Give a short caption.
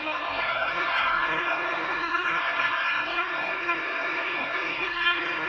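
Hyper Tough corded oscillating multi-tool running at maximum speed with a scraper blade, scraping linoleum off a wood subfloor.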